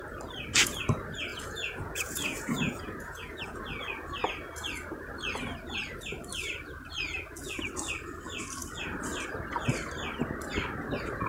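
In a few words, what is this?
birds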